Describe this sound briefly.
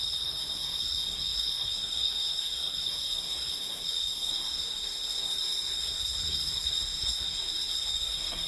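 A steady, unbroken chorus of insects shrilling at two high pitches, like crickets on an evening field, with occasional low rumbles underneath.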